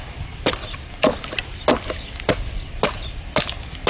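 Antique Kellokoski axe with a piece of wood wedged on its blade, knocked down onto a wooden chopping block to split it into kindling. Seven sharp wooden knocks come about every half second, the loudest in the middle.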